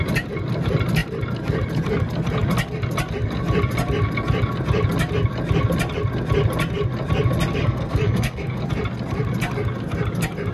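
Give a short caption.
Hornsby single-cylinder hot-bulb oil engine running steadily. It makes an even, repeating beat with sharp clicks from its valve gear.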